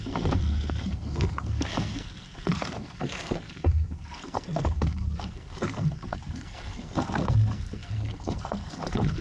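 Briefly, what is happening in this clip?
Small waves lapping and slapping against a drifting jet ski's hull, with wind buffeting the microphone and scattered light knocks and clicks throughout.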